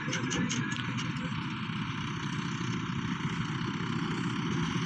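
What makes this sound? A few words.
combine harvester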